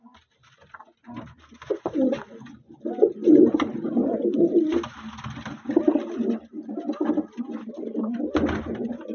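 Fighter pigeons cooing in a small loft, several birds overlapping. The cooing starts about two seconds in and carries on to the end.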